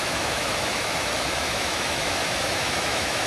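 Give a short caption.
Mountain river rushing over rocks through rapids: a steady, even roar of white water.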